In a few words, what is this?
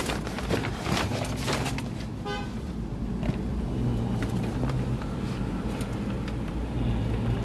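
paper bag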